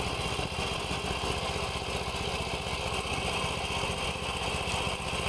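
Wheel Horse B111 garden tractor's Briggs & Stratton engine running steadily, with even firing pulses and no change in speed.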